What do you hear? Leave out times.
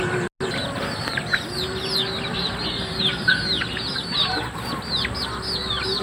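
Chicks peeping.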